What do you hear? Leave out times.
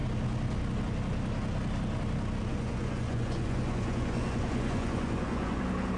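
Road vehicle engine running steadily under a constant rush of road noise.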